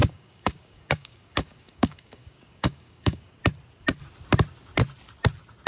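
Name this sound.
machete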